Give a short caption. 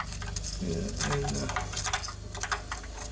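Metal paint can opener scraping and picking crumbled foam insulation out of a water heater's anode rod port: a quick, irregular run of sharp scratches and clicks, over a steady low hum.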